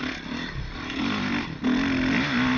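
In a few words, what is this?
motorcycle engine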